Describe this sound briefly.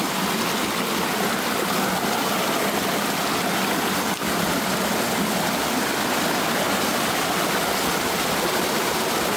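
A fast-flowing, muddy forest stream rushing steadily over rocks, a loud, even wash of water.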